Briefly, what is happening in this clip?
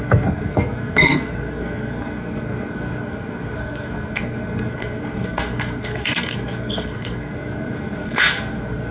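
Alaskan king crab shell cracking and snapping as it is broken apart to get at the meat: scattered sharp cracks and clicks, some in quick clusters.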